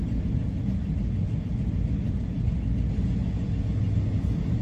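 Steady low rumble of a large hall's background noise, even throughout with no distinct events.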